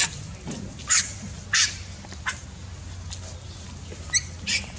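Baby macaque giving short, high-pitched squealing cries, about six in five seconds, the loudest two in the first two seconds. These are distress calls from an infant resisting its mother's handling.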